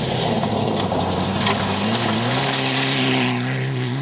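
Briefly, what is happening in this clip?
Mitsubishi Lancer Evolution rally cars with turbocharged four-cylinder engines, driven hard on loose gravel. The engines run at high revs over the rush of tyres on gravel.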